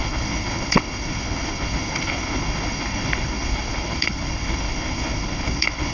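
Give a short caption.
Three sharp computer mouse clicks over a steady low hiss.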